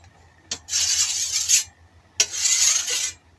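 Amtech E2556 diamond sharpening file, curved side, stroked by hand along a sickle's steel blade to sharpen the edge. Three strokes come about a second and a half apart, each just under a second long, with a short click before two of them.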